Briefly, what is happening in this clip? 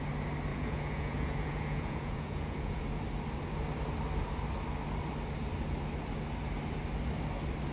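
British Rail Class 150 Sprinter diesel multiple unit heard from inside the carriage while under way.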